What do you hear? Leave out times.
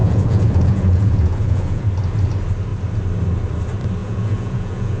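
Siemens Avenio tram running along the rails, heard from inside the driver's cab: a steady low rumble of wheels and running gear.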